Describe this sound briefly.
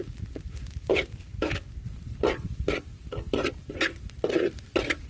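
Minced garlic, lemongrass and chili sizzling in oil in a steel wok as they are stir-fried, with a metal spatula scraping and tapping against the pan over and over.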